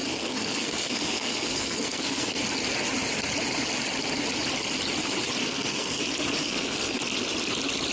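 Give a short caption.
Water running and trickling over rocks in a shallow stream, a steady even rush.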